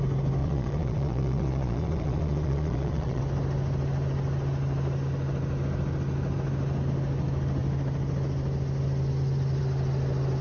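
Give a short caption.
Robinson R44 helicopter running: a steady loud drone of engine and rotor with a strong low hum, heard first from inside the cabin in flight.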